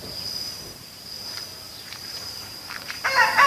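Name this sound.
rooster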